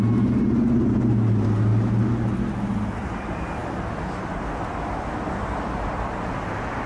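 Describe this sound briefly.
City street traffic.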